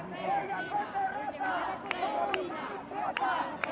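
Crowd of protesters shouting, many voices at once, with several sharp cracks in the second half.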